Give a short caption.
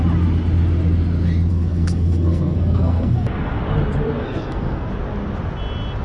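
Steady low mechanical hum of a cable car station's drive machinery while a gondola runs through the station.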